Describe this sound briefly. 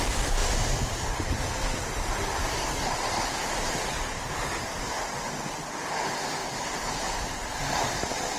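Skis hissing and scraping as they slide over spring corn snow, with wind buffeting the camera microphone in low rumbles.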